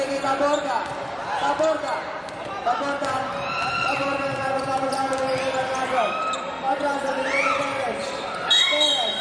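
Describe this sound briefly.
Basketball being dribbled and bounced on a hardwood court, amid the shouting voices of players and spectators in a large gym.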